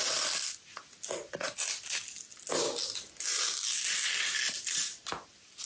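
Black cardboard perfume box being handled and opened: cardboard scraping and rubbing in two long stretches, with a few light knocks and clicks between them.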